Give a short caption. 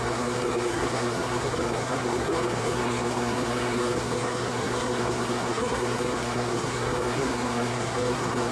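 A running fan gives a steady mechanical hum with a rushing sound, and a couple of faint clicks cut through it.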